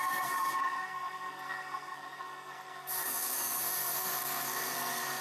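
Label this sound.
airbrush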